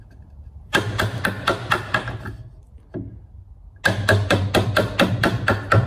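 Wooden mallet giving a bench chisel light, quick taps, about four a second, as it chops waste out of a softwood housing joint. Two runs of taps, the second starting about three and a half seconds in after a single faint tap.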